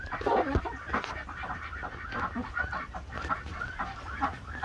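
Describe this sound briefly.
Several chickens clucking in short, irregular calls as they peck around the run.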